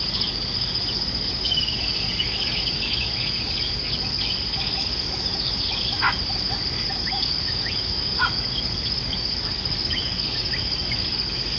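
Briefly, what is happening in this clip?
Steady high-pitched insect chorus droning without a break, with a scratchier chirring layer that comes and goes beneath it. About six brief sharp chirps stand out at scattered moments.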